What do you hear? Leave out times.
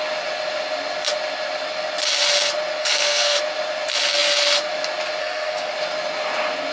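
Wire-feed welder laying tack welds on steel brackets.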